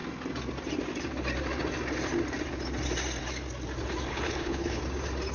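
Heavy diesel engine idling, a steady low hum that settles in about a second in.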